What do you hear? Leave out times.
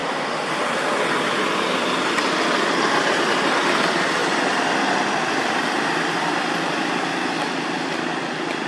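Steady road traffic noise.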